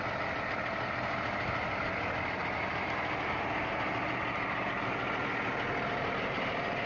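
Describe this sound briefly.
Diesel engine of a 2010 Peterbilt 387 semi-truck idling steadily.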